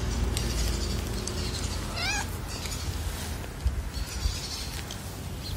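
A domestic cat meows once, briefly and faintly, about two seconds in.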